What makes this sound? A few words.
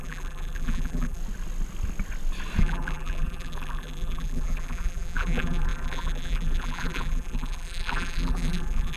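water splashing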